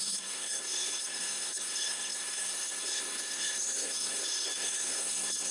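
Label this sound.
CNC router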